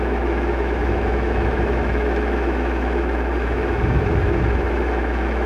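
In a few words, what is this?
machine hum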